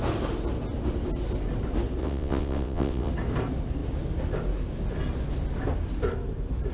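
Narrow-gauge steam locomotive under way, heard close from on top of its boiler: a steady heavy rumble with the chuff of the exhaust and the clatter of wheels on rail.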